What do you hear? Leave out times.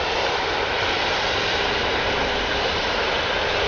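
Airbus A350-941 jetliner's Rolls-Royce Trent XWB turbofans running loudly at close range as it comes in to land, with tones that slide down in pitch as it passes.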